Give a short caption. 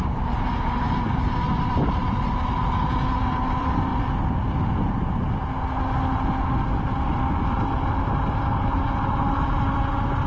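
Bicycle riding fast along an asphalt road: a steady rush of wind and rolling noise with a held whine that sinks slightly in pitch.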